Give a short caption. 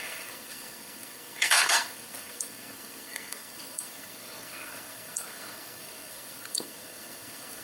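Simplex 4903-9101 strobe plate flashing in strobe-only mode.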